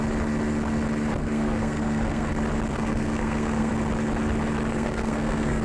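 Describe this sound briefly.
40 hp Yamaha outboard motor running at a steady towing speed, a constant even engine tone, with the rush of water churning in the wake.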